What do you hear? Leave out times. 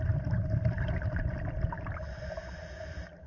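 A scuba diver breathing underwater.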